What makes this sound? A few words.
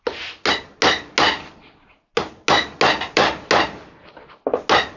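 hammer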